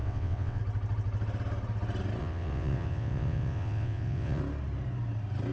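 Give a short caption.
Suzuki GN125's single-cylinder four-stroke engine running, freshly started after a carburettor rebuild.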